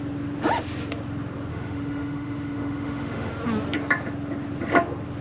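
A free-wheeling hub and its metal parts giving a few sharp clicks and knocks as the hub is worked onto the front axle spindle, over a steady buzzing hum.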